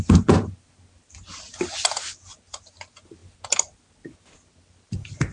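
A few sharp clicks at a computer, with a short soft rustle between them, over a video-call line that drops to dead silence in the gaps.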